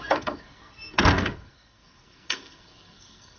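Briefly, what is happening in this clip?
A front door shutting.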